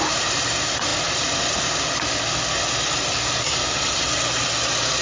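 Paneer cubes frying in ghee in a pan, giving a steady sizzle. A few sharp ticks stand out, the loudest a brief crackle about three-quarters of the way in.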